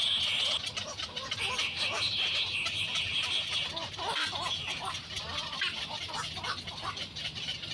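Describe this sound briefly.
Egret chicks in the nest giving rapid clucking begging calls.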